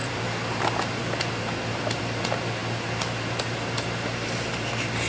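Steady low hum and hiss, with a few faint clicks and rustles of bedding being handled.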